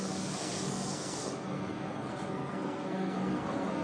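Comeng electric suburban train pulling away from the platform, with a steady electrical hum. A hiss stops about one and a half seconds in, and the train's noise grows louder toward the end as it gathers speed.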